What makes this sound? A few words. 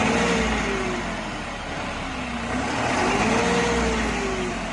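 tractor engine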